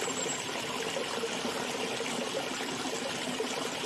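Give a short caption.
Shallow stream flowing over stones, a steady trickling rush of water.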